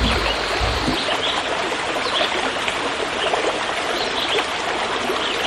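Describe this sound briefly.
Steady rushing noise like running water.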